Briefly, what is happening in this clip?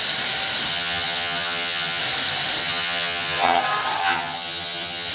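Oil and milk cream sizzling and bubbling steadily in an aluminium pot on a gas flame.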